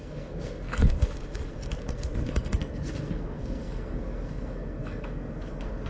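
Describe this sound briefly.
GEPRC CineLog35 quadcopter's motors whining at high pitch, wavering up and down.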